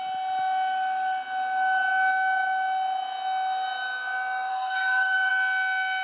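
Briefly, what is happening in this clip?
Federal Signal 2001-130 rotating electromechanical tornado siren sounding a steady tone, its loudness swelling and fading as the horn turns toward and away.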